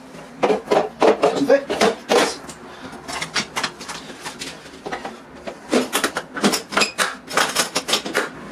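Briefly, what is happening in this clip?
Hard plastic toolbox parts clattering as they are handled: the lids, latches and organizer bins of a Husky Connect rolling tool system, with runs of clicks and knocks in several bursts and quieter gaps between.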